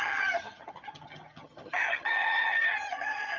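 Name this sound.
rooster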